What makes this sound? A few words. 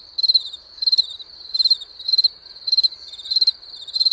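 cricket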